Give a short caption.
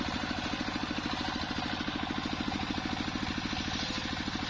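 A homemade belt-driven circular saw bench runs steadily under engine power as its toothed blade rips through a coconut palm trunk, giving a constant engine drone mixed with the sawing.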